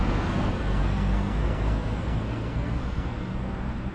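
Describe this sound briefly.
Outdoor city street noise with road traffic: a steady low rumble with a vehicle engine's hum.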